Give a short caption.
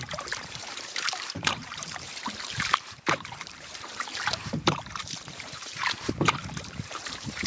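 Canoe paddle strokes in lake water.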